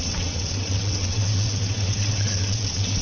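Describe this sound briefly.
Cooked chicken pieces sizzling in oil on a hot dosa tawa (flat griddle) over a low flame: a steady frying hiss.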